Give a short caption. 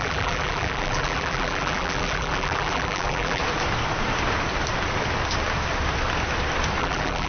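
Steady rain, an even hiss dotted with many small raindrop ticks.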